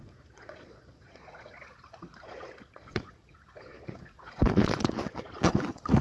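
Water sloshing and splashing as someone wades through shallow water: faint at first, then a run of loud, irregular splashes starting about four seconds in.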